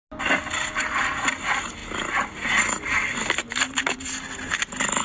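A brief gap of silence, then a dense scraping and rustling noise with scattered clicks.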